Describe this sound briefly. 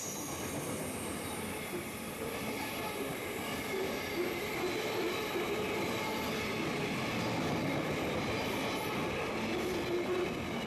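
Long intermodal freight train of container wagons and boxcars rolling past at speed: steady wheel-on-rail noise with high-pitched ringing tones held over it.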